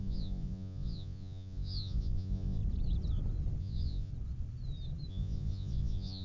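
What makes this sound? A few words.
birds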